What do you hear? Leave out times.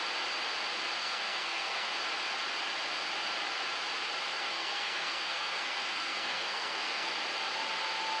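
WerkMaster The Edge 110V concrete floor grinder running steadily with 70-grit metal-bond diamond tools on a concrete floor, together with its hose-connected dust extractor vacuum: an even, unbroken machine whine and hiss.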